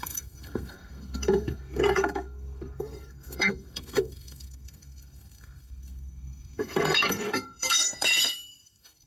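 Steel pry bar and tools clinking and knocking against the metal of a car's front suspension around the lower arm and hub. There are several separate knocks, then a quick run of clinks about six and a half seconds in, the last of which ring briefly.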